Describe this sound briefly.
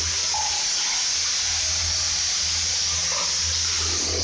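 Handheld bidet sprayer spraying a steady jet of water into a ceramic toilet bowl, switching on abruptly and running as an even hiss of spray.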